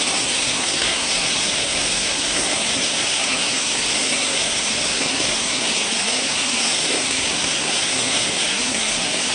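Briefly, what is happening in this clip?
Garden fountain's water falling and splashing in a steady, unbroken rush.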